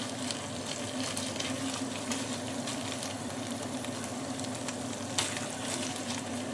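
Minced meat sizzling as it fries in a pan, stirred with a wooden spoon that scrapes and taps against the pan now and then, one louder scrape about five seconds in. A steady low hum runs underneath.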